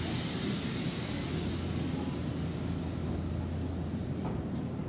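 Nankai 30000 series electric train pulling slowly into the platform and coming to a stop: a rushing hiss from the running gear dies away over the first half, leaving a steady low hum from the train.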